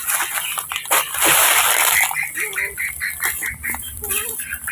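Dry leaf litter crackling and crunching underfoot, loudest about a second in. After that comes a fast run of short, high animal calls, about five a second, with a couple of short lower calls mixed in.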